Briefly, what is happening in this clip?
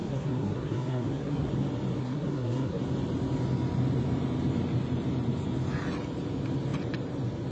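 Victory Sweepers Mark III street sweeper running as it sweeps, heard from inside the cab.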